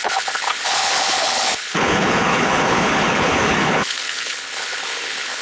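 Steady background hiss of workshop room noise, with a sharp click and a few lighter knocks about half a second in. The hiss changes abruptly in level and tone three times, at cuts between clips.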